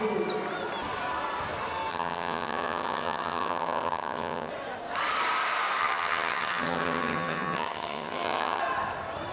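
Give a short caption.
Game sound in a basketball arena: a ball dribbling on the hardwood court, with indistinct voices from players and crowd. The sound changes abruptly a few times.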